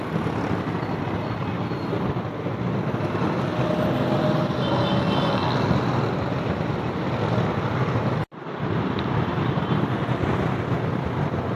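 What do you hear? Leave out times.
Street traffic noise, steady.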